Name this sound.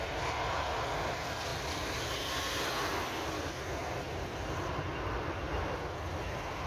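jet engine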